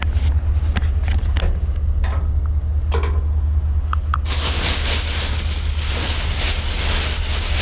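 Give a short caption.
Clear plastic trash bags rustling and crinkling as they are pulled about.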